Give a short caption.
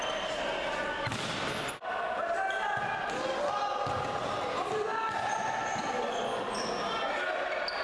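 Volleyball rally on a hardwood gym court: ball hits and squeaking, thudding shoes, under steady shouting and chatter from players and spectators that echoes in the hall.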